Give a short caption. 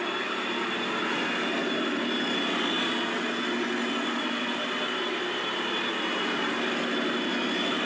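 Radio-controlled Leopard 2A6 model tank driving on a wooden floor, its drive running with a steady, even mechanical drone.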